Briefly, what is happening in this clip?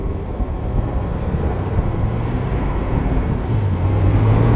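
Wind rushing over the microphone on a moving scooter, over the scooter's engine and the surrounding car traffic.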